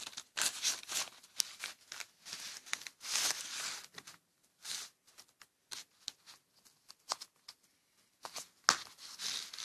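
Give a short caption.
Plastic mailer bag crinkled and torn open by hand in irregular bursts.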